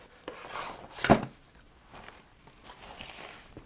Book Put into Old Backpack
Needed the exceptionally specific sound of putting an old book into an old hiking backpack. This is that sound.
The Recording starts with me the backpack off, before placing the book into the backpack and throwing the backpack back over my shoulder.
Backpack Description:
An old-ish (Likely 60's) Hikers backpack with a metal "seat" that folds out. Made out of wool, leather, metal and the inside is plastic (A thick plastic bag that keeps everything dry). All Straps are made of leather and metal that makes a very distinct jangly sound.
Book Description:
This is an 1841 (Handled with great care) edition of "Hegel's Logik" Hardcover with a Leather spine.
backpack, Rustle